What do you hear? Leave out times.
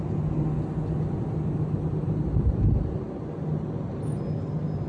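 Southern Class 377 electric multiple unit at the platform, its equipment giving a steady low hum over a wash of station noise.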